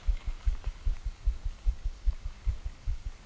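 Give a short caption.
Wind buffeting the camera's microphone.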